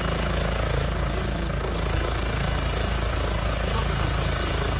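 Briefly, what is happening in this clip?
Medical helicopter running on the ground with its rotor turning.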